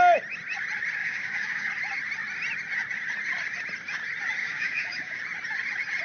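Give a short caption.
A huge flock of white domestic geese honking and gabbling together in a dense, continuous din. Louder single honks stand out from it now and then, about eight in all, three of them short and in quick succession.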